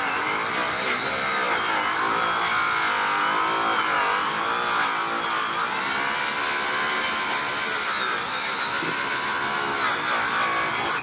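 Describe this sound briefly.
Electric rotary polisher with a white buffing wheel loaded with green aluminum oxide compound, running at high speed against an aluminum truck wheel rim on the finishing pass. Its whine rises and falls continuously.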